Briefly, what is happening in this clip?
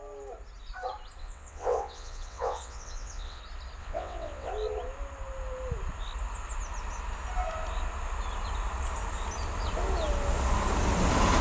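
Birds singing over the faint rumble of an approaching train.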